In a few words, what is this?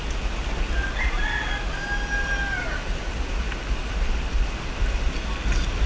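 rooster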